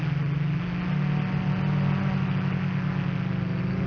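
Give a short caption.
DJI Flamewheel F450 quadcopter's four electric motors and propellers heard from on board: a loud, steady buzzing drone whose pitch shifts a little as the throttle changes.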